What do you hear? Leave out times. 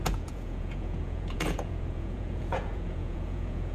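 Scattered clicks, rattles and knocks of plastic and metal parts being worked loose as a BMW X7 rear door blind assembly, with its guide rail and motor, is unclipped and lifted out of the door, over a steady low hum.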